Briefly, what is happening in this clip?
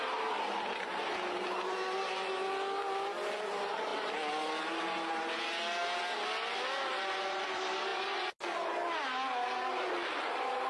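1970s Formula One cars racing past, several engines revving hard and overlapping, each climbing in pitch and dropping back at the gear changes.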